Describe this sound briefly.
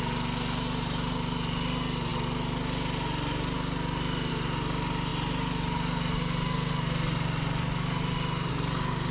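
Walk-behind power tiller's small engine running steadily under load, its rotary tines churning through soil. It makes a constant drone with a steady whine.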